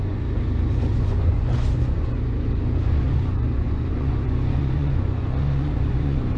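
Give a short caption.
AKT RX1 adventure motorcycle's engine running steadily while riding off-road on a dirt and rock trail.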